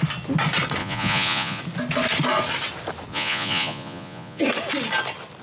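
A long-handled tool raking and scraping through the glowing embers of a fire pit, in several separate strokes with light metallic clinks and a sharp click near the end.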